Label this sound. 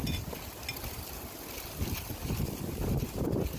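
wind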